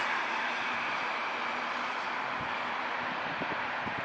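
Steady road-vehicle noise: an even hiss with a faint low engine hum underneath, holding level without a break.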